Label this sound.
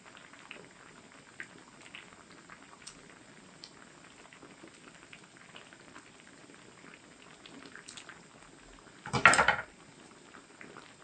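cooking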